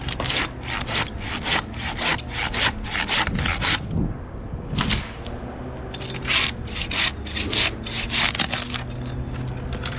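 Silky handsaw cutting through white pine in quick, even strokes of about four a second, with short breaks about four and nine seconds in.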